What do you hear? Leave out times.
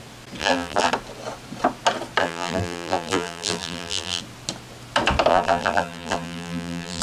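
Light, irregular clicks and taps of hard plastic from Littlest Pet Shop toy figures being handled and moved on a plastic playset, over a steady low hum.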